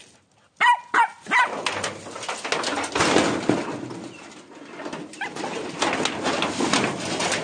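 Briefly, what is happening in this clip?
Animal calls in two quick runs of four or five short yelps.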